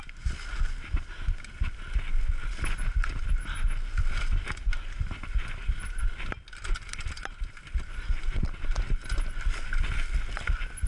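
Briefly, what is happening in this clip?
Mountain bike rattling down a rough dirt singletrack: tyres over dirt and roots with a dense low rumble and many sharp knocks and clatters from the bike.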